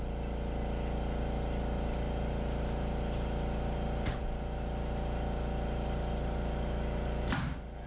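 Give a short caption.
About a dozen evenly spaced hammer blows on framing lumber overhead.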